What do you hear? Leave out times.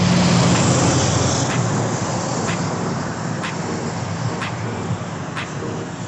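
Road traffic.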